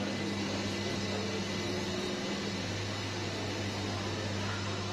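Loud, steady whooshing machine noise with a low hum. A slightly higher humming tone in it drops out about three seconds in.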